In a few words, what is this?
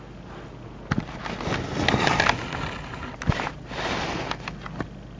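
kitten movement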